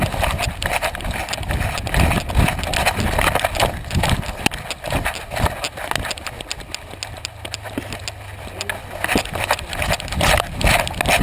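Knocks and rubbing from a GoPro Hero2 strapped to the back of a boxer dog, jolted by the dog's movements as he moves about and sniffs: irregular thumps from the mount with fur and harness brushing against it.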